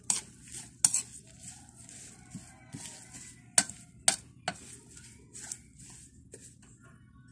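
A metal utensil stirring chopped wet malunggay leaves, onion and garlic in a ceramic plate: soft, repeated swishing, with several sharp clinks of the utensil against the plate.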